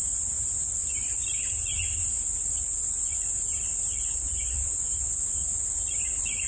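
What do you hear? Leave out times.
Steady high-pitched drone of an insect chorus.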